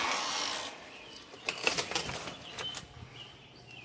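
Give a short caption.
Cabin doors being worked: a handful of sharp clicks and rattles from the screen door and front door latch, with a rustling stretch in between.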